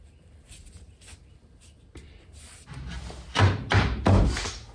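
Three quick, sharp knocks about three and a half seconds in, roughly a third of a second apart, with only faint ticks before them.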